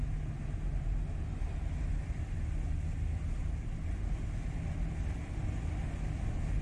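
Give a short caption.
Car engine running and tyres rushing through floodwater, heard from inside the cabin. The engine's low hum steps up and down in pitch a few times over a steady wash of water noise.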